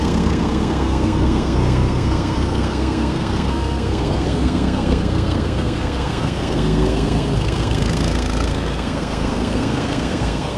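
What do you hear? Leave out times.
Steady rush of a small spring creek tumbling over a riffle and little cascade, with a low rumble underneath.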